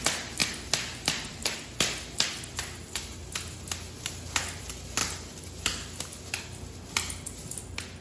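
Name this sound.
clicks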